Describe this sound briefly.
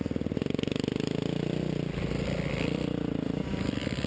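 KTM 350 SX-F's single-cylinder four-stroke engine revving hard and dropping back again and again as the motocross bike is ridden around a dirt track, its pitch rising and falling with throttle and gear changes. A few sharp knocks cut through the engine noise.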